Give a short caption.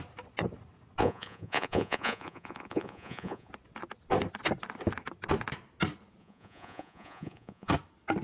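Repeated sharp chopping and knocking on wooden poles, irregular single strikes and quick clusters.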